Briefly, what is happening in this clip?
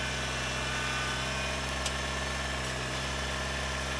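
Kubota BX23S compact tractor's three-cylinder diesel engine running steadily.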